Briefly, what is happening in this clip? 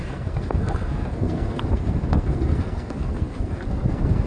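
Wind buffeting the microphone over water washing and splashing past the hull of a sailboat under way.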